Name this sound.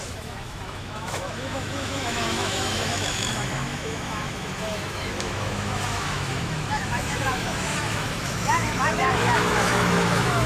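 vehicle engine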